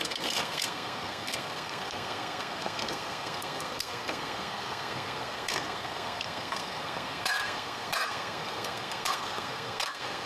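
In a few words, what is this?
camp table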